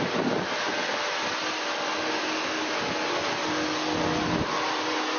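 Vacuum cleaner running steadily: a constant motor hum over rushing air.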